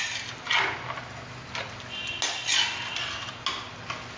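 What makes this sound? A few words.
spatula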